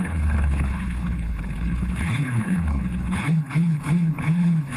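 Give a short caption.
Two-stroke petrol engine of an HPI Baja 5SC 1/5-scale RC truck, heard from on board and run hard: it revs up and down over and over as the throttle is worked. Bursts of low rumble come and go several times.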